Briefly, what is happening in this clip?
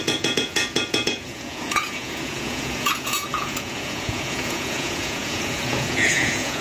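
Chicken pieces frying with a steady sizzle in a pan over a wood fire.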